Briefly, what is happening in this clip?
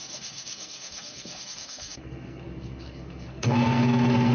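Sanding sponge rubbing over a primed sheet-metal toy-piano panel by hand, a rough rasping stroke with two short breaks.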